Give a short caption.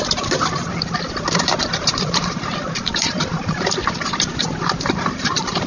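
Close-miked eating sounds: wet chewing and mouth clicks while fingers squish and mix curry-soaked rice, with many small sharp clicks scattered irregularly throughout.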